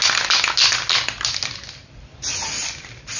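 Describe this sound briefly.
An aerosol spray-paint can is shaken.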